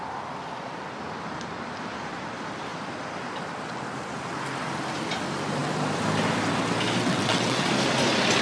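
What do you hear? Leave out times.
Two coupled Irish Rail Class 2800 diesel multiple units approaching and passing close.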